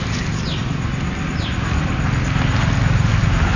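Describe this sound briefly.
Puppies whimpering faintly, several short high-pitched cries that fall in pitch, with a few light clicks of small paws on dry ground and leaves.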